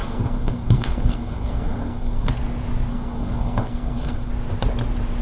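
A few faint, scattered clicks and taps as a pen-style pick-up tool lifts adhesive-backed matte decorative dots off their sheet and presses them onto a paper card, over a faint steady hum.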